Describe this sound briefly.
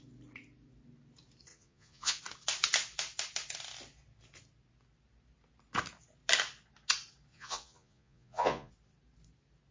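Clear slime full of round beads being squeezed, pressed and stretched by hand, giving irregular wet crackles, pops and squishes in short bursts.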